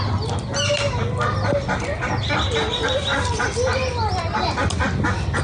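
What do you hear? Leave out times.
Chickens clucking, mixed with the knocks and splashes of raw chicken meat being washed by hand.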